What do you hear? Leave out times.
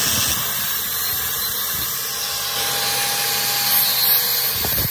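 Angle grinder with a cutting disc running and cutting into a steel 14-tooth chain sprocket held in a vise: a steady grinding hiss over a faint, wavering motor whine.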